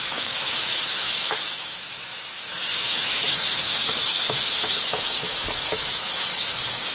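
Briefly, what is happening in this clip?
Pork belly chunks and onions sizzling steadily as they sauté in a non-stick pan, with a few faint clicks.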